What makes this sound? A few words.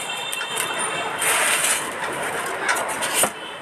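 background noise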